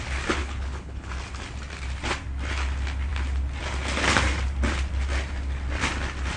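Clothes being handled and sorted, rustling in irregular bursts a second or two apart, over a steady low hum.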